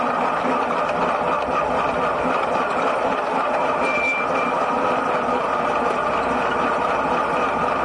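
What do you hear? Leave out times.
Six-cylinder speedway sedan's engine running, heard from inside the cockpit as a steady loud drone.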